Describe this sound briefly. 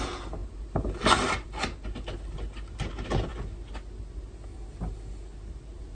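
Scoop digging into powder inside a stand-up bag: a few short rustles and scrapes.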